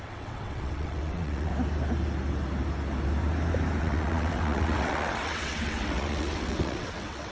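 A BMW SUV driving past close by: its engine and tyre noise swell as it approaches, peak about four and a half to five and a half seconds in, then fade as it goes by.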